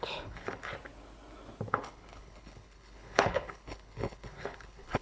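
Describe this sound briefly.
Kitchen knife slicing a small zucchini into rounds on a plastic cutting board: a few separate knocks of the blade against the board.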